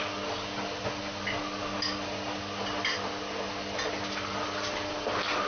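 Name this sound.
hum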